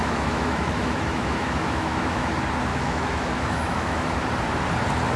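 Steady rumble with a low hum from the running machinery of an automatic car wash, heard from outside the building, mixed with road traffic noise.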